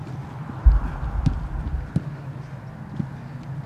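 A football being kicked during play on a grass pitch: a handful of sharp, irregular thuds about half a second to a second apart, the loudest near the start.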